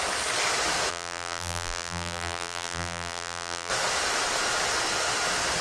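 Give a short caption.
Steady rushing background noise of a commercial kitchen.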